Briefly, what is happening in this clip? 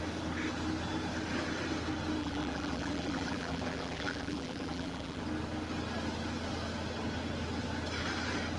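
Fire truck engine running steadily to drive its water pump while a hose sprays, a constant low drone, with the voices of a crowd of onlookers.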